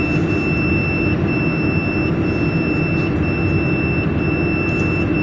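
Water chiller of a laser welding machine running with a steady mechanical hum from its fan and pump, over which a continuous high-pitched alarm tone sounds while the chiller's display shows error code E06.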